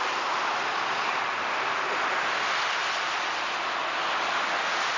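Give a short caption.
Convoy of tow trucks and cars passing on a highway: a steady rush of engine and tyre noise.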